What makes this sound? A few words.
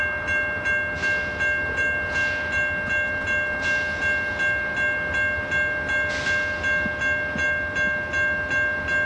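crossing bell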